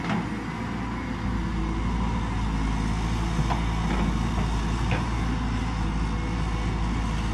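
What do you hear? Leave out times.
Caterpillar 320D hydraulic excavator's diesel engine running steadily while it works, with a few short, sharp knocks.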